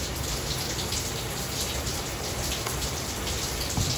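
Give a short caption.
Steady rain falling, with faint, irregular drop ticks.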